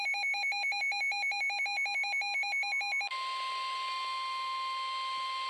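Midland NOAA weather radio sounding a warning alert. It starts with rapid pulsing beeps alternating between two pitches, about eight a second. About two and a half seconds in, these switch abruptly to the steady 1050 Hz NOAA Weather Radio warning alarm tone, which signals that a warning message, here a flash flood warning, is about to be read.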